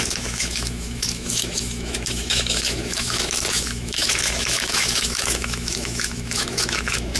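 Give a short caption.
Small plastic zip-top bags of beads crinkling and rustling as they are picked up, shuffled and set down on a table, in scattered short bursts, over a faint steady low hum.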